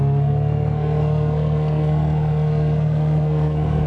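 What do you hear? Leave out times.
Motorboat engine running at a steady speed.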